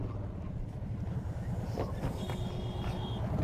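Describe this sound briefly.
Motorcycle engine running steadily in traffic, with wind noise on the microphone.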